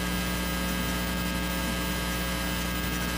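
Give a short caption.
Steady electrical mains hum with faint hiss, no other sound of note.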